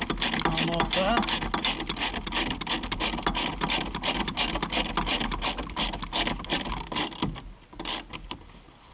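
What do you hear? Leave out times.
Hand ratchet with a T25 Torx bit clicking rapidly as small Torx bolts are wound in. It goes in long runs of fast clicks with a couple of brief pauses.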